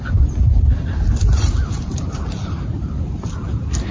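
Wind buffeting the microphone: uneven low rumbling gusts, strongest in the first second, with a few faint ticks.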